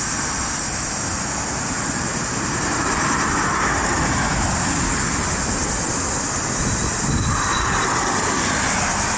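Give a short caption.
Motorway traffic going by: a steady rushing noise.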